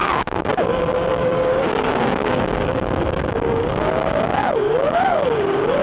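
A 210-size FPV racing quadcopter's brushless motors and propellers whining in flight. The pitch holds level for a few seconds, then rises and falls several times as the throttle changes. There is a brief dropout about half a second in.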